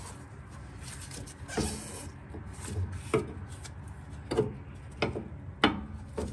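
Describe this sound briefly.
Hand tools working a sway bar end-link nut under a car.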